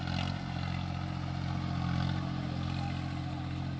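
Swaraj 855 tractor's three-cylinder diesel engine running hard and steady as the tractor drives and turns on grass, with a brief noisy burst at the very start.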